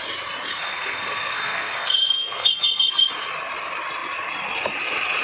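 Steady roadside traffic noise, with a high-pitched tone lasting about a second, about two seconds in.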